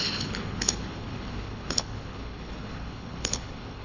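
Computer mouse clicking three times, each click a quick double tick, over quiet room tone.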